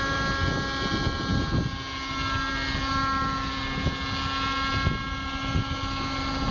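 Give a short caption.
Nitro-powered Thunder Tiger Raptor 50 Titan RC helicopter in flight: its glow engine and rotors make a steady whine whose pitch drifts slowly up and down.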